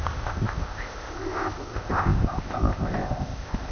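Indistinct voices, clearer in the second half, over a steady low rumble of wind on the microphone, with scattered low knocks.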